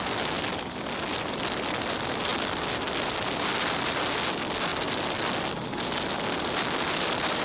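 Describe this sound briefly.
Wind buffeting an action camera's microphone on a moving motorcycle.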